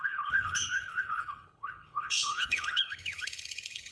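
Cockatiel whistling a fast warbling call, its pitch wavering quickly up and down. It breaks off briefly just before two seconds in, then resumes with some higher looping notes.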